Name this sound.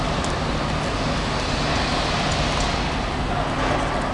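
traffic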